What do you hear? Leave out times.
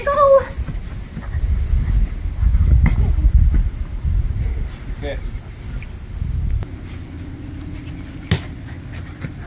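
Short stretches of voices, a child's among them, over a steady high insect chirring, with low rumbles on the microphone now and then and a few sharp clicks.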